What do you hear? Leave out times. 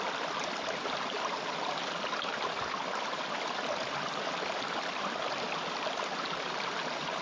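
A small rocky stream running over stones and low rock steps: a steady, even rush of water.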